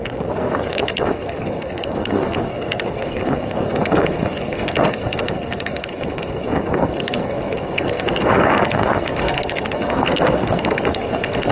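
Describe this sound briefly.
Fuji Thrill LTX mountain bike descending a dirt singletrack at speed.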